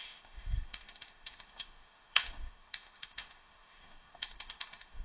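Typing on a computer keyboard: short bunches of key clicks with pauses between them, and a few dull low thumps among them.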